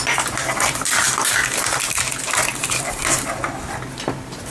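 Hard plastic pieces, the halves of a Mini Brands capsule ball and the miniature toys inside it, clicking and clattering as hands open and handle them: a scattered run of quick light clicks.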